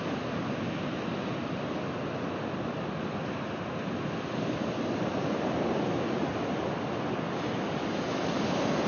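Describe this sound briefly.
Atlantic surf breaking and washing up a sandy beach.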